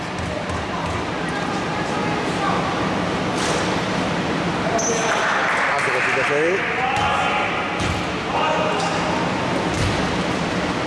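A basketball bouncing a few times on a wooden court, echoing in a large hall, amid scattered voices of players and onlookers.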